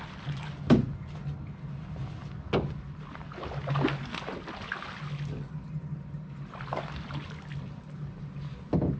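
A hooked largemouth bass thrashing at the surface during the fight, several sharp splashes, the loudest about half a second in. A steady low hum runs underneath.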